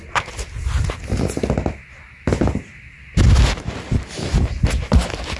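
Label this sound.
knocks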